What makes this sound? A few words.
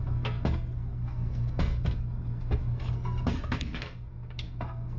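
metal parts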